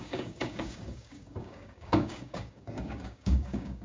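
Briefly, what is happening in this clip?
Irregular rustling of a cardboard box and the clear plastic bag around an air fryer as it is pulled out of the box, with occasional knocks and bumps of the box and appliance.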